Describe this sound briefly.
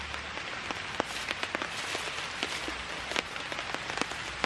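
Heavy rain falling, a steady hiss dotted with many sharp, separate drop hits.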